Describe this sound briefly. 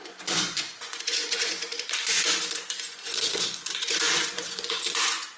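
LEGO Technic plastic beams and pins clicking and rattling as they are handled and pressed together.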